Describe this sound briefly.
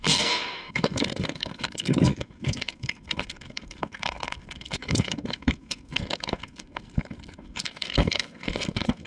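Irregular clicks, knocks and clatter of hand tools on metal, mixed with crinkling handling noise, as a Bennett hydraulic trim tab actuator is taken apart.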